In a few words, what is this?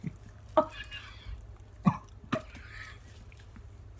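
coughing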